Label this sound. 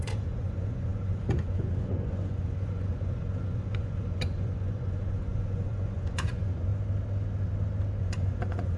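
photocopier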